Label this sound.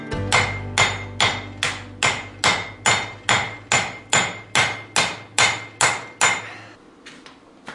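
hammer and anvil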